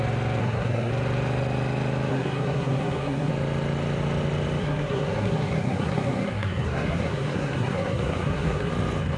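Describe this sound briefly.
Triumph Speed Twin 900's 900 cc parallel-twin engine under way, its note climbing under throttle and dropping back several times.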